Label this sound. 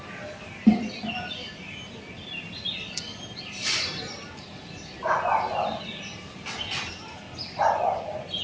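bird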